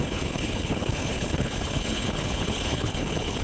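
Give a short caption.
Black Hawk helicopter in flight, heard from on board: the steady din of its rotors and twin turboshaft engines, with a steady high whine over it.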